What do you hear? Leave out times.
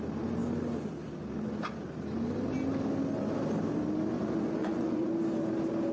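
JCB backhoe loader's diesel engine running hard under load as it pushes a loaded Tata truck uphill with its front bucket.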